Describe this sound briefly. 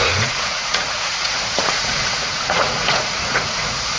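Wind on the microphone and water rushing along the hull of a small wooden sailing yacht under way, a steady noise with scattered small ticks and knocks.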